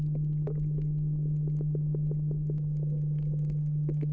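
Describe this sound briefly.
Underwater recording noise: a steady low hum with faint, scattered clicks and crackles throughout.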